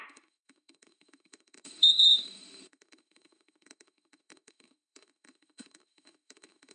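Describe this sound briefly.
Volleyball play in a gym.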